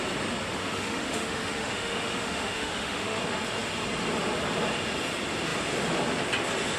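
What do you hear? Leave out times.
Freight train of container and tank-container wagons rolling past, a loud, steady rumble and rattle of steel wheels on rails.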